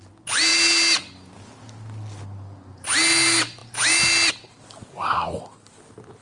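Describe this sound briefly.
Metabo HPT 36V Multivolt Triple Hammer impact driver free-spinning with no load in three short trigger pulls.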